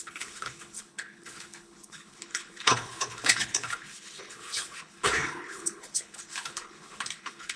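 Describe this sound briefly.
Hands working on wiring and plastic connectors at a pickup's rear axle: scattered small clicks, rattles and rustles that come in clusters.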